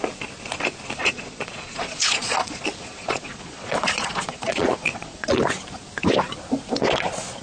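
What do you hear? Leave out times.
Close-miked biting and chewing of a fried dough stick (youtiao).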